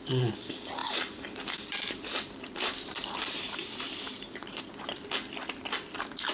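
Close-up crunching and chewing of crispy fried chicken breading. A bite into a Popeyes chicken leg comes at the start, then crackly crunches as it is chewed.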